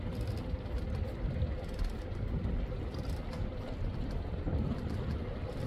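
Wind rumbling on the microphone, with a faint steady hum under it.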